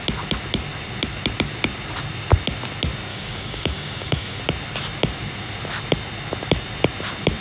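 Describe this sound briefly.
Stylus tip tapping and clicking on a tablet's glass screen while handwriting.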